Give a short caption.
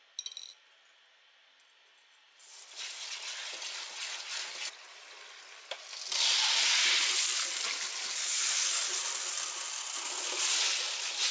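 Dried azuki beans clicking a few times on a ceramic plate as they are sorted by hand.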